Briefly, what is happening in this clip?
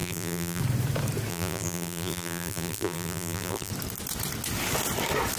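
Kitchen knife cutting raw lamb lung and windpipe on a wooden cutting board: irregular sharp taps of the blade striking the board, mixed with soft sounds of the spongy flesh being sliced.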